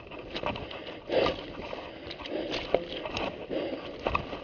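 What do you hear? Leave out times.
Mountain bike riding down a dirt singletrack: tyre noise on the dirt, with many irregular rattles and knocks from the bike over bumps and roots, and wind on the microphone.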